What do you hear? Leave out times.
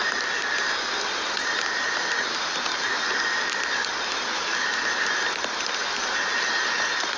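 Night-time nature ambience.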